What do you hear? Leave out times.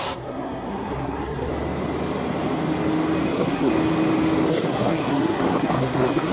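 Lockheed C-130J Super Hercules flying past overhead, the drone of its four turboprop engines and propellers.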